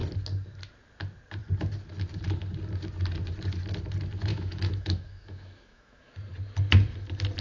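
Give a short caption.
Screwdriver bit turning the small cap screws of steel scope rings, giving irregular small metallic clicks and ticks as the screws are snugged up to light tension, over a steady low hum.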